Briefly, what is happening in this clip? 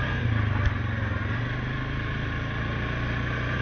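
Suzuki KingQuad 750 ATV's single-cylinder four-stroke engine running at a steady cruise, with a steady high whine over it and a few brief knocks.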